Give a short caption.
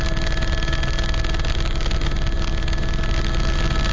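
Helicopter in flight heard from inside the cabin: steady engine and rotor noise with a fast low pulsing and a constant whine over it.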